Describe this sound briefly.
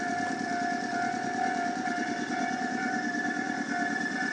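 A four-car Iyo Railway electric train arrives, wheels clacking over the rail joints.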